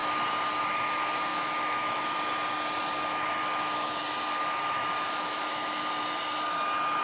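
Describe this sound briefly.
Hair dryer blowing steadily, a rushing air noise with a constant high whine, aimed at a vinyl sticker to heat and soften its adhesive for peeling.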